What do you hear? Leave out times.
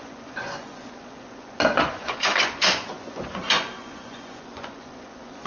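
Metal pot and lid of a Shuttle Chef thermal cooker clattering as the lid is set on the inner pot and the pot is lowered into its insulated outer container and closed.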